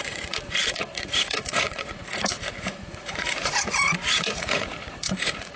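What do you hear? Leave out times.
Light metal clicks and clinks, many in quick irregular succession, as bolts and lock nuts are fitted by hand into the chrome tubing and ring of a bar stool frame.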